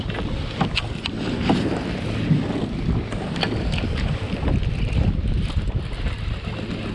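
Wind rumbling on the microphone, with a few sharp clicks and taps from the rod and reel as a small bass is reeled in to the kayak.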